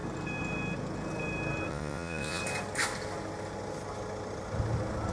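Level crossing warning alarm sounding evenly spaced beeps, about one a second, which stop just under three seconds in and are followed by a single sharp knock. Near the end a low rumble begins as the DART electric train draws near.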